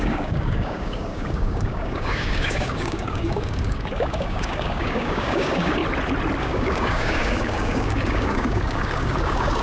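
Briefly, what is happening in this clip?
Steady rush of flowing river water, with wind buffeting the microphone in uneven low gusts.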